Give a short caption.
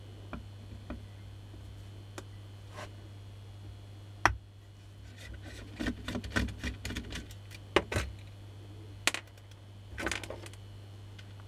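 Makita 9237CB electric polisher running briefly.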